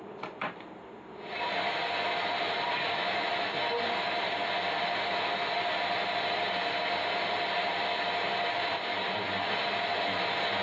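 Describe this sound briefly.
A few light clicks of tools on the tuner chassis.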